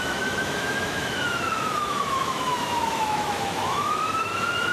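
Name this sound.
siren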